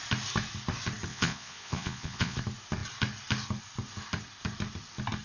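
Wooden spatula stirring and scraping chopped onions, tomatoes and cashews with spice powders in a metal kadai, about four or five strokes a second, over a steady sizzle of frying.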